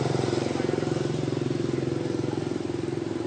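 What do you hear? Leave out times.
An engine running steadily: a low drone with a fast, even pulse.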